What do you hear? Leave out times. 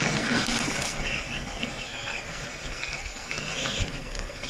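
Battery-powered Power Wheels ride-on ATV driving over dirt and dry leaves: its electric drive motors and gearboxes whining while the plastic tires crunch along.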